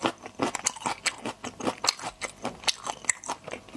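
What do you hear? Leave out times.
Close-miked chewing and crunching of spicy raw shrimp, a dense, irregular run of sharp crunches and bites.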